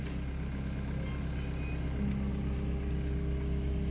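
Vehicle engine running steadily, heard from inside the cab while driving: a continuous low drone with a few steady tones above it.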